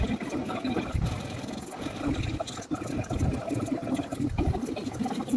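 Laundry being handled and folded on a table: fabric rustling and shaking, with irregular soft thumps as the cloth is moved and set down.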